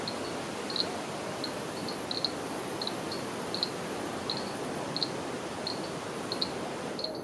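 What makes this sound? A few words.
cricket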